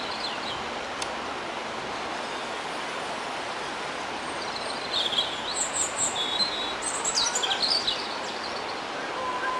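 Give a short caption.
Small birds chirping.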